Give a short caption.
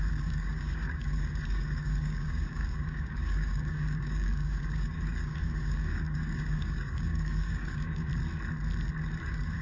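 Steady rumbling ride noise of a fatbike on a packed-snow path: the fat tyres rolling over the snow and wind on the camera microphone.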